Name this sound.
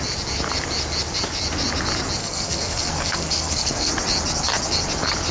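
insects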